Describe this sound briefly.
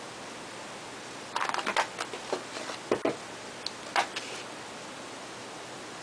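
A few short, sharp clicks and taps of a clear acrylic stamp block against the ink pad and work table.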